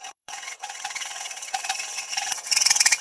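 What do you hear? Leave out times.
Hand tools cutting a wooden beam.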